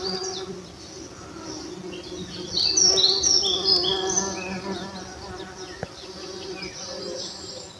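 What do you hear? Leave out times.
Insects buzzing, a steady drone that wavers in pitch, with small birds twittering high above it.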